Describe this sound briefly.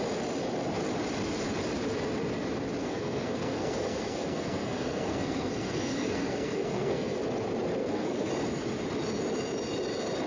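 Autorack freight cars rolling past with a steady rumble of steel wheels on rail.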